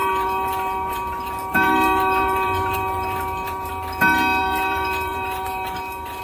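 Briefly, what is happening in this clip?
Howard Miller triple chime mantel clock striking twelve for the hour.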